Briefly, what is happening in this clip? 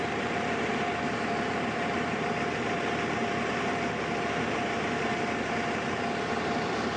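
Japanese railway level-crossing alarm ringing steadily with the barriers down, with cars idling as they wait.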